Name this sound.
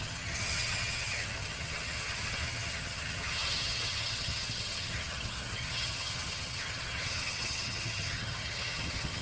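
frying bacon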